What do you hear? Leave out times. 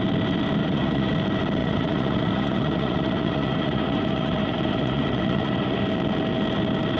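Helicopter engine and rotor noise heard inside the cabin in flight.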